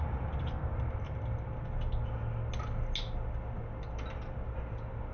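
Pliers clicking and tapping against a small plastic-cased relay as it is pulled apart for its copper coil and contacts: scattered light clicks, a sharper click about two and a half seconds in and another near the end, over a low steady hum.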